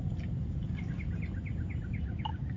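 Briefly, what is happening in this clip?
A steady low hum.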